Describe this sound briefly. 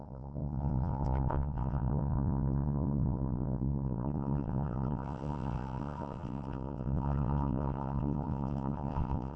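Muffled underwater noise heard through a camera's waterproof housing: a steady dull rumble of water with a diver's exhaled bubbles gurgling.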